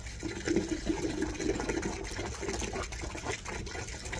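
Water poured from a plastic jug over a wet dog's head, splashing and pattering onto the concrete.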